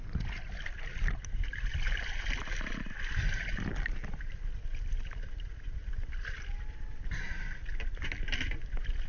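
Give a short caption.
Sea water sloshing and splashing against a small boat's hull at the waterline, with scattered knocks and bumps as a large amberjack is hauled over the side.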